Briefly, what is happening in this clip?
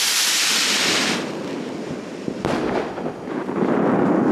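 New Year's Eve fireworks.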